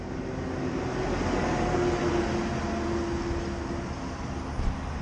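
Large wheel loader's diesel engine getting louder as it drives toward the camera on the road, its steady engine tones over a rush of road noise. The sound is loudest about one and a half to two and a half seconds in.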